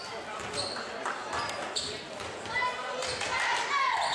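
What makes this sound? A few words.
buzzer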